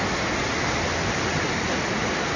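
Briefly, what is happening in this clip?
Whitewater of the Eisbach standing river wave rushing steadily.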